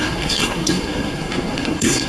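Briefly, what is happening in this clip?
A metal fork clinking against a ceramic plate a few times, with soft chewing in between.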